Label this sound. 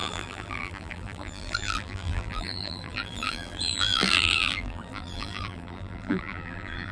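gulls and ducks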